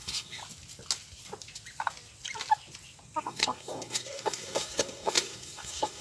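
Chickens clucking softly in short, scattered calls, with light clicks and taps among them.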